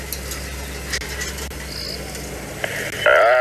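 Night bush ambience: a low steady hum under a faint hiss, with a short high chirp about one and a half seconds in and a few faint clicks. A voice says "uh" near the end.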